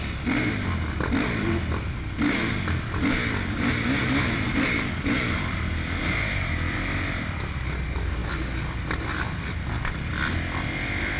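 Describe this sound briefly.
Honda CRF450 single-cylinder four-stroke motocross engine running at idle and blipped up and down, with several other motocross bikes idling and revving around it.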